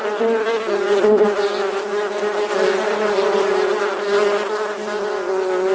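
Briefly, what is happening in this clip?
A swarm of giant honey bees (Apis dorsata) buzzing as a steady, dense hum around their open comb while it is being harvested.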